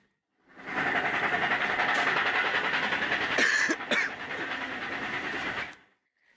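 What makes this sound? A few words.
rattle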